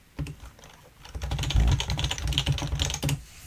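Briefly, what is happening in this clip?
Computer keyboard typing in bursts of keystrokes.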